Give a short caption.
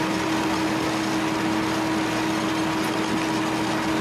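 A steady hum with hiss and a constant low tone, unchanging throughout, like a fan or appliance running.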